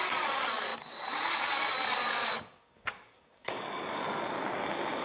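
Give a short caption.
Scattered light clicks and scrapes of a thin steel plate being worked into a slot in a plywood part.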